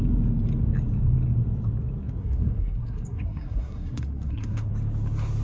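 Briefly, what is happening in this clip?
Low rumble of engine and road noise inside the cabin of a 2012 Audi A7 driving in city traffic.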